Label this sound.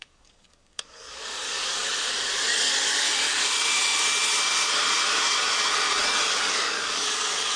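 hair dryer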